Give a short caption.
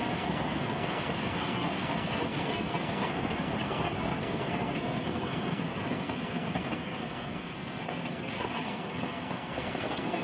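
Freight train cars rolling past close by: a steady rumble and clatter of steel wheels on the rails, with a few sharp clicks.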